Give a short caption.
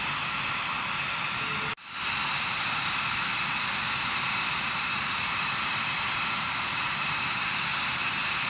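F-22 Raptor's twin Pratt & Whitney F119 turbofan engines idling on the ramp: a steady rushing jet noise with a high whine.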